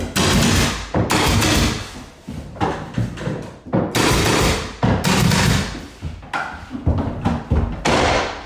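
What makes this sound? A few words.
nail gun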